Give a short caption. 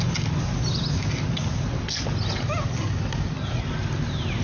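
Scattered sharp crackles and clicks of dry leaf litter as macaques move about, over a steady low rumble.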